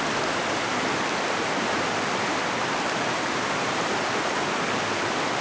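A shallow river running over a rocky bed: a steady, even rush of water, a little louder from a moment in.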